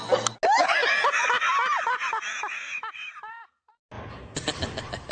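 People laughing hard in high-pitched, repeated fits of giggling, starting suddenly about half a second in. The laughter cuts off just before three and a half seconds in, and a noisy stretch follows after a brief silence.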